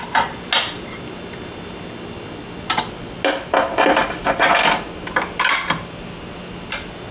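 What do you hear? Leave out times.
Metal engine parts and tools clinking and clattering against each other and against the aluminium crankcase as they are handled and fitted during assembly.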